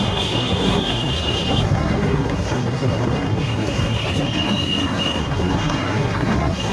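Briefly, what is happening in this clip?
Wind buffeting the microphone of a moving scooter over the running engines of motorbikes and scooters riding alongside.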